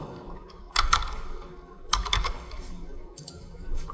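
Computer keyboard keystrokes in a few short clusters: about a second in, a quick run around two seconds, and one more near the end.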